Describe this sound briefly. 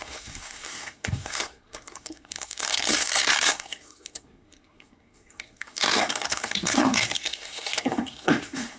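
Foil wrappers of Panini Contender football card packs being torn open and crumpled: repeated bursts of crinkling and tearing with short pauses between them.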